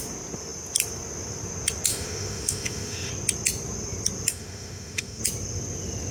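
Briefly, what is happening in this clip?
Sharp snapping clicks of a Kizer Feist front-flipper folding knife and fidget gear being flicked open and shut: a few spaced clicks.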